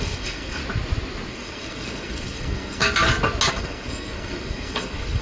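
Small loose metal parts (nuts, bolts and a spanner) clinking against each other and the floor as they are handled, with a quick cluster of sharp metallic clinks about two and a half seconds in and a few lighter taps around it.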